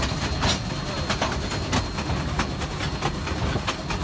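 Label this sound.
steam locomotive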